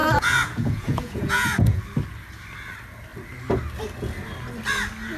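Crows cawing, a handful of short harsh calls, the longest at the start and others about one and a half and four and a half seconds in, over a low rumble. The sound cuts off abruptly just before the end.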